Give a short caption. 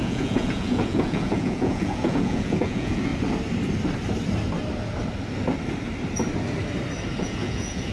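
Passenger train of green heritage coaches rolling past close alongside the platform, its wheels clicking over the rail joints.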